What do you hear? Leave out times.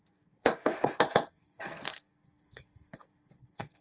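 Trading cards and plastic card holders being handled on a tabletop.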